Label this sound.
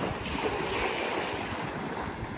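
ocean waves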